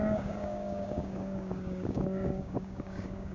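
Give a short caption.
Honda S2000's four-cylinder engine launching from a standing start.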